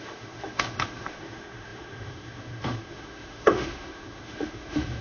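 Wooden spatula stirring chopped onion into frying minced beef in a metal pan, knocking against the pan a handful of times over a faint sizzle.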